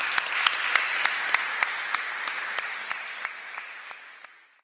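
Audience applauding, with one clapper near the microphone standing out at an even pace of about three claps a second. The applause fades gradually and is cut off shortly before the end.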